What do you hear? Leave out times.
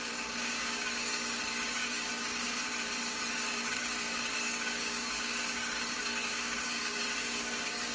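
Home-movie film projector running: a steady motor whir with fixed tones and hiss that does not change.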